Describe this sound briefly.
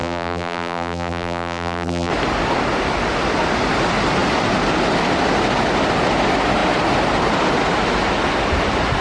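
Strong sea breeze blowing across the microphone, with small waves washing onto a pebble beach.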